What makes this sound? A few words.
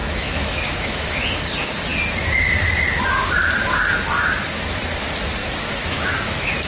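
bulbul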